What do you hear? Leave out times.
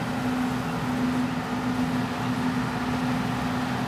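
Tugboat's diesel engine running at a steady drone as it passes close by, over the rush of water churned along its hull.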